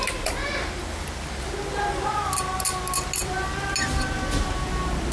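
A metal fork clicking quickly against a small glass bowl as an egg is beaten, stopping about half a second in. A few scattered clinks follow as the fork and glass bowl tip the egg into a plastic basin of batter, over a low rumble and a faint voice in the background.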